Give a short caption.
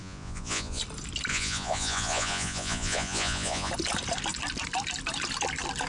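Wood fire crackling with scattered sharp pops.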